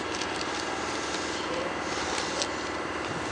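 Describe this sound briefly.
Newspaper rustling and crinkling with a few sharp crackles as a folded paper hat is shaped and put on, over a steady background hum.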